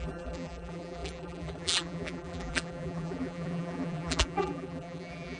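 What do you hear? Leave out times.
Steady low rumble of a car interior on the move, with a few sharp metallic clicks from a revolver being handled and its cylinder loaded.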